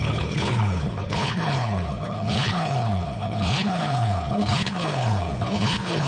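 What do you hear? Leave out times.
Yamaha TR-1 Superjet stand-up jet ski's three-cylinder four-stroke engine running through an aftermarket exhaust.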